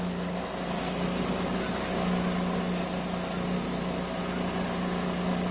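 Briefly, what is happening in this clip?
Electric shoe-finishing machine running with a steady hum, its spinning sanding wheel grinding against the edge of a sandal sole that is held to it by hand.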